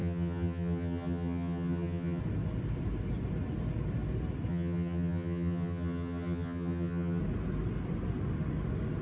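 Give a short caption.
Steady noise of an airliner's jet engines and rushing air heard inside the passenger cabin during the climb after takeoff, strongest in the low range and unchanging throughout.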